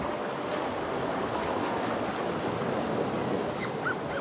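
Sea waves washing against a rocky shore: a steady rush of surf, with wind on the microphone.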